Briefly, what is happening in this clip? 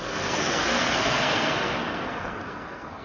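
Outdoor ambience of birds chirping in short repeated calls over a low rumble.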